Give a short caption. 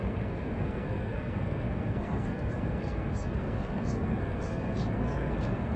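Cabin noise of an N700 Shinkansen running at speed: a steady low rumble with faint ticks and rattles.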